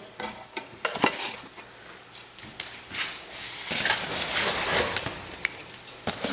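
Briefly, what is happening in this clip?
A cardboard shipping box being handled and opened: scattered knocks and clicks.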